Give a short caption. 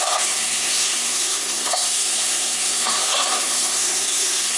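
Strips of beef steak sizzling in a stainless-steel skillet, with a steady hiss of frying.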